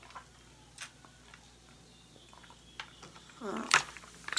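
Mostly quiet room tone with a few faint clicks of handling. A short murmur of a person's voice comes a little before the end.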